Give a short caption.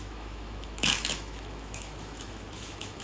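Plastic packaging crackling and crinkling in short scattered bursts.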